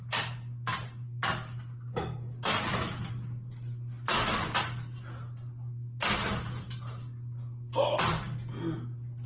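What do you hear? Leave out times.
A damaged ceiling fan running with a steady low motor hum.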